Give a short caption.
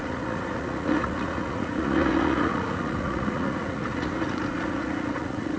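Trail motorcycle engine running as it rides a rough, muddy dirt track, the engine note swelling and easing as the throttle opens and closes, with occasional knocks from the bumpy ground.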